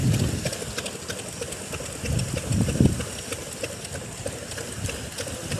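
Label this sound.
engine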